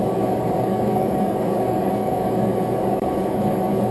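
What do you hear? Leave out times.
Steady hum and hiss of a home distillation rig running: a butane gas stove burning under a sealed kettle, with the small pump that circulates cold water through the glass condenser coil.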